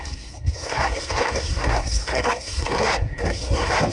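A long-handled shovel mixing wet cement on bare ground: repeated wet scraping and slopping strokes as the blade works the mix.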